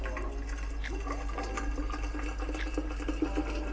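Hot water poured in a thin stream into a tall glass bottle over a barley tea bag, splashing and trickling as the bottle fills.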